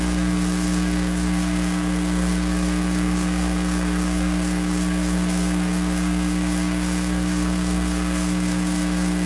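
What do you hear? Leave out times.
Steady electrical hum with a layer of hiss, unchanging throughout: noise on an otherwise silent film soundtrack.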